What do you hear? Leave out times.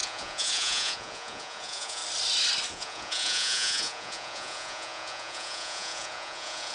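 Wooden charpai leg being turned on a belt-driven wood lathe: a hand-held chisel scrapes and cuts the spinning wood in repeated bursts over the lathe's steady running.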